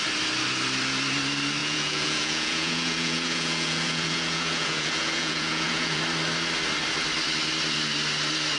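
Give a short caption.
Motorcycle engine running while riding in traffic, with a steady rush of wind.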